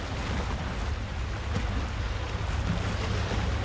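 Sea waves and wind on the shore, with a steady low rumble of wind buffeting the microphone.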